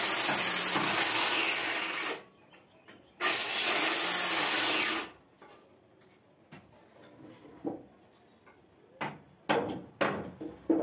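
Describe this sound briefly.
Handheld electric planer shaving a wooden plank in two passes.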